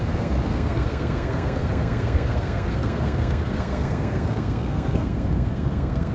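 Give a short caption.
Small creek flowing steadily, a continuous rush of water.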